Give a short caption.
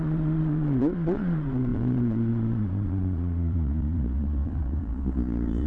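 Kawasaki Z800's inline-four engine running under way: its pitch falls as it rolls off.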